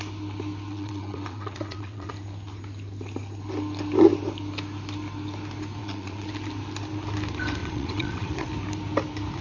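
Kittens chewing and crunching a cat snack from a plastic bowl: many small, irregular crunching clicks over a steady low hum, with one short louder sound about four seconds in.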